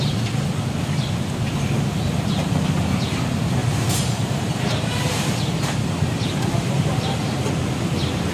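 Sesame balls deep-frying in a wok of hot oil, sizzling steadily over a busy market's background of traffic rumble and distant voices, with a few sharp clicks about halfway through from metal tongs against the wok.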